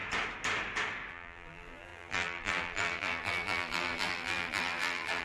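A hand hammer strikes a steel workpiece repeatedly to knock the flux off a gas weld. It hits about three times a second, pauses for about a second, then resumes faster at about four strikes a second, and the metal rings under the blows.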